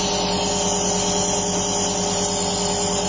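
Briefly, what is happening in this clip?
Super Care compressor nebulizer's electric air compressor switched on and running, a steady buzzing hum with a high hiss above it.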